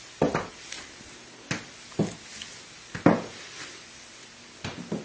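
Slow footsteps on a hard floor: a handful of soft knocks at uneven spacing, about half a second to a second apart.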